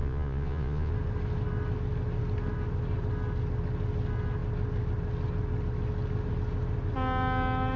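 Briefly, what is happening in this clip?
Fishing boat's engine running steadily under way, heard on board.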